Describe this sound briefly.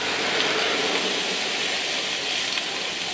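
Potatoes, peas, bacon and egg sizzling in a frying pan as they are stirred: a steady hiss.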